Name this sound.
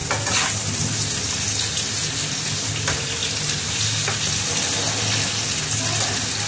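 frying food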